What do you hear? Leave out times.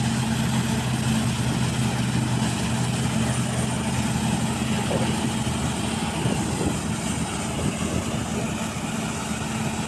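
New Holland TC5070 combine harvester running steadily while cutting and threshing barley: a continuous engine hum under working load with machinery noise, getting a little louder as it draws near.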